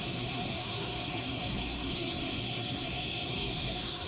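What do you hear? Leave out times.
SawStop contractor table saw running with its blade tilted to 45 degrees, bevel-cutting plywood.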